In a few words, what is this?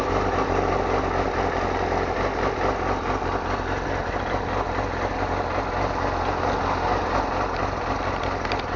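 motorcycle engine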